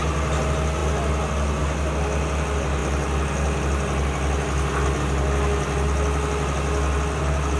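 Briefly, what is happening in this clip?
Diesel engine of a Caterpillar 320 tracked excavator running steadily under work as the machine digs and swings.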